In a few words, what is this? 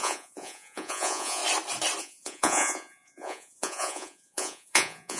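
spoon in pan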